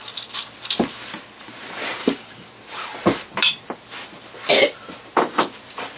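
Chewing of dry dog-food kibble with scattered short clicks and knocks, and one louder noise about three-quarters of the way through.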